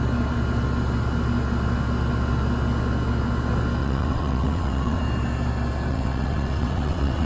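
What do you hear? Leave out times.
A 2001 York central air conditioner's outdoor condensing unit running steadily, its condenser fan spinning: a constant low hum with a few faint steady tones over the rush of air.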